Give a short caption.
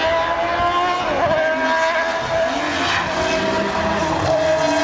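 Group C sports-prototype race cars, among them a Porsche 962, running past at racing speed one after another. The engine notes rise and fall in pitch over and over through the gear changes.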